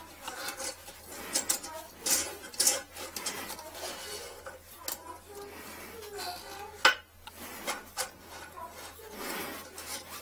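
A metal retrieval wire and an inspection-camera cable scraping and rubbing against the porcelain inside a toilet trap while working to hook a lodged toothbrush, with irregular scrapes and small clicks and one sharp click about six and a half seconds in.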